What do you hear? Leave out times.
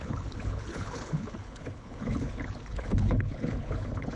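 Wind buffeting the microphone over the rush of river water around a kayak moving through a shallow riffle.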